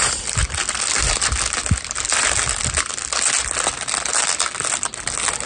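Clear plastic bag crinkling unevenly as hands squeeze and pull at it, a sealed bag of diamond-painting drill packets being handled.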